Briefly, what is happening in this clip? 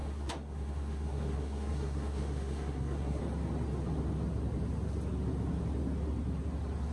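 Boat engine running steadily with a deep, even hum.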